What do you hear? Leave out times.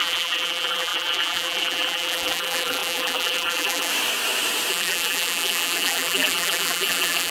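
Corded electric drill spinning a 180-grit sandpaper disc against an engine valve to polish off carbon.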